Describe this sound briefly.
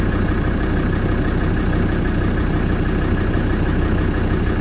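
Four-wheel-drive vehicle's engine running steadily while driving over desert sand, a constant drone with a low hum.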